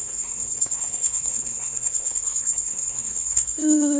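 Cricket chirping in a steady, fast, high-pitched pulsing trill. A voice speaks briefly near the end.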